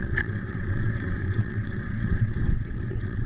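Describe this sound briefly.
Steady rumble of wind buffeting a handlebar-mounted camera's microphone and bicycle tyres rolling fast on a paved road on a downhill run, with a couple of brief knocks from bumps in the road.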